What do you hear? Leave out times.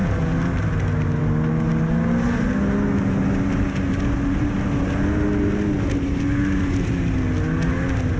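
Snowmobile engine idling.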